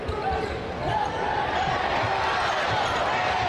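A basketball being dribbled on a hardwood court, short irregular thumps over the steady background noise of an arena crowd.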